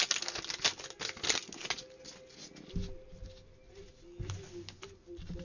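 Crinkly wrapper of a Panini Select baseball card pack being torn open, loudest in the first half-second, with smaller crackles for about two seconds. After that come quieter sounds of cards being handled, with a couple of soft knocks.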